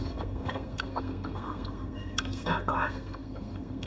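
Chewing of pineapple pieces with wet mouth clicks and smacks, and a short, louder mouth sound about three seconds in.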